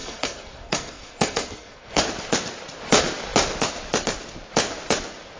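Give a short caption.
Lesli 'I Am The Night' Royal Class firework battery firing shot after shot, with loud sharp reports and dense crackling from its bursting red stars.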